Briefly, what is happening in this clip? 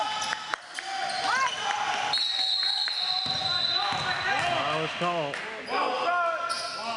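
Live basketball play on a hardwood gym court: a ball bouncing, sneakers squeaking and players calling out in an echoing hall.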